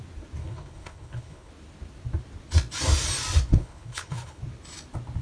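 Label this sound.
cordless drill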